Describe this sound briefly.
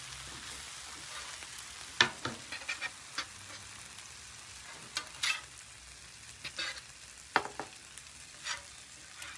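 Tomatoes, peppers and olives sizzling on a steel flat-top griddle, with sharp clicks and scrapes of a metal spatula against the cooktop.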